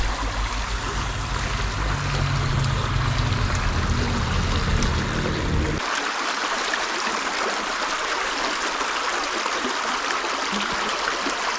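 Running water, a steady rushing hiss, with a low rumble underneath that cuts off abruptly about halfway through.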